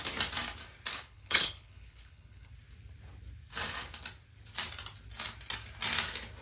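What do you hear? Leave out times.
Hands laying small dry kindling and paper for a wood cooking fire: a run of irregular rustles, cracks and clatters of twigs against metal.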